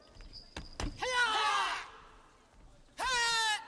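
Martial-arts yells from performers drilling kung fu moves: two drawn-out, wavering shouts about two seconds apart, with a thump from a stamp or landing just before the first.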